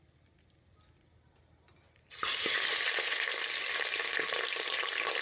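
Raw mutton pieces drop into hot mustard oil in a pressure cooker about two seconds in, and the oil starts sizzling loudly with dense crackling that keeps going.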